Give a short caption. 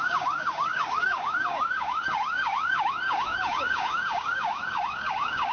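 Vehicle siren in a fast yelp.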